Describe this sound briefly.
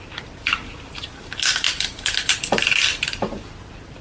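Snow crab leg shells cracked and snapped apart by hand.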